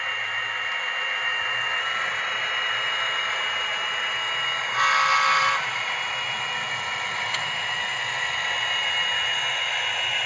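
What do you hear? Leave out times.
Sound decoder in an HO-scale Athearn SD40-2 model locomotive playing a diesel engine sound through small speakers as the model runs, steady throughout.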